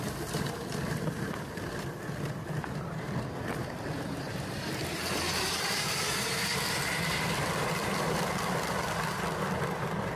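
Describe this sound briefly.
Motorised Lego trains running on plastic track: a steady motor hum with a few sharp clicks.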